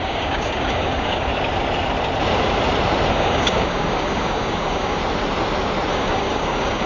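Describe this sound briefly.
Sulzer-engined diesel locomotives, a Class 33 and a Class 47, idling side by side with a steady, heavy rumble.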